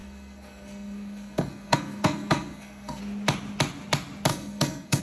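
Wooden-handled hammer striking the corner of a wooden box. About one and a half seconds in comes a run of four sharp blows, then after a short pause a steady run of about three blows a second. A steady low hum sits underneath throughout.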